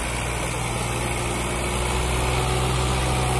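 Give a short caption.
Diesel tractor engine pulling hard under the heavy load of a full sand trolley, enough to lift its front wheels.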